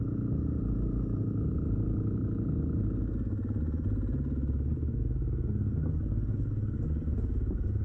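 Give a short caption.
KTM EXC-F 350 dirt bike's single-cylinder four-stroke engine running steadily under way, with a loud low rumble, on a break-in ride after a rebuild with a new piston, rings and timing chain.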